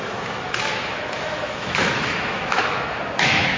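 Ice hockey play: four sudden thuds echoing around the rink, the loudest about three seconds in.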